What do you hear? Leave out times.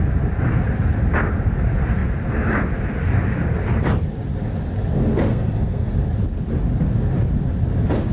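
Hi-rail truck running along railway track.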